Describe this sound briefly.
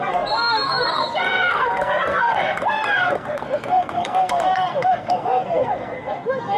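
Spectators shouting and cheering, many raised voices overlapping.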